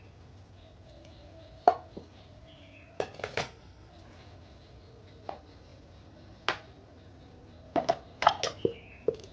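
Sharp clacks and knocks of a glass food-chopper bowl and its lid being handled as the lid is fitted on, single knocks at first and then a quick cluster near the end.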